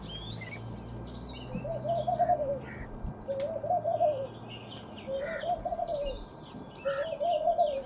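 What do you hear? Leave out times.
Caged canaries chirping and twittering in short, high phrases.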